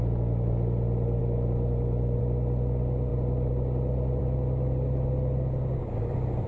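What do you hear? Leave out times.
A car engine running steadily while the car drives along a road, with continuous road noise. The low engine note shifts in steps a few times.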